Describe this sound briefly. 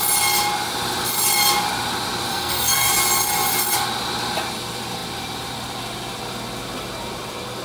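Butcher's vertical meat band saw cutting through a beef rib section for tomahawk steaks.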